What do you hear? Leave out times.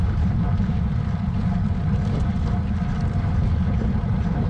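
Steady low rumble of wind and road noise on the microphone of a camera travelling up a hill road, with a few faint clicks.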